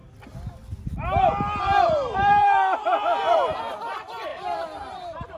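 Several men's voices laughing and calling out over one another, loudest about one and a half to two and a half seconds in, then dying down, in reaction to a mis-hit golf shot.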